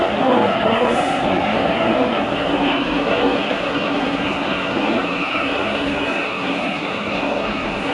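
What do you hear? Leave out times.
Inside a metro car as the train slows: a steady rolling rumble with a whine that slides slowly down in pitch as it brakes into a station.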